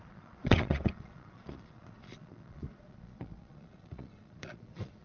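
Handling noise: a loud cluster of thumps about a second in, then scattered light knocks and clicks as the recording phone is touched and moved.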